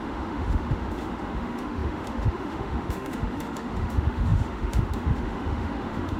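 Close-miked eating sounds: scattered sharp clicks and smacks of chewing, and fingers mixing rice on the plate, over a steady low background rumble.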